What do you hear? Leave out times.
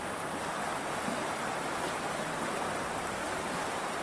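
Shallow river water rushing steadily over cobbles in a riffle.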